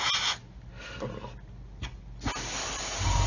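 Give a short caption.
Airbrush spraying paint.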